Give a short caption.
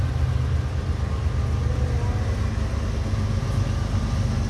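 Diesel-electric freight locomotives of a Norfolk Southern and BNSF lead consist passing at close range under power, their engines running with a loud, steady deep rumble.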